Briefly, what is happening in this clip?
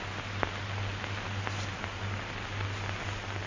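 Steady hiss with a low hum and a few faint clicks: the background noise of an old 1946 film soundtrack.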